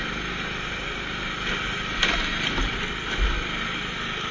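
Riding lawn mower engine running steadily as the mower drives over rough, stick-strewn dirt, with a few knocks and low thumps from about two to three and a half seconds in.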